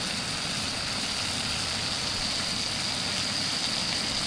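Hash browns frying in butter in a nonstick skillet: a steady, even sizzle, with a thin high tone held over it.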